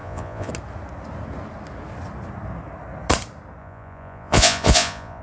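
Novritsch SSP5 gas blowback airsoft pistol on green gas fired through a chronograph: three sharp shots, one about three seconds in and then two in quick succession about a second later. A few light handling clicks come first.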